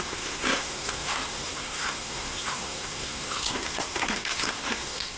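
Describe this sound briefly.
A person biting and chewing wavy potato crisps: a run of irregular, sharp crunches.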